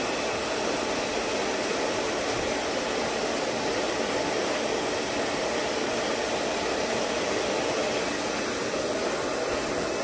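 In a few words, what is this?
hair dryer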